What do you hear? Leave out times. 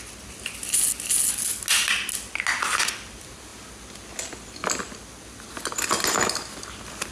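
Hands handling small plastic containers and a silicone coin purse.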